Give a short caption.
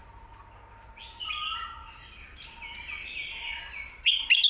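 Red-whiskered bulbul singing.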